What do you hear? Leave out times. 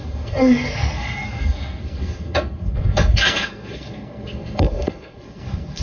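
Small objects clicking, tapping and rustling as they are handled close to the microphone.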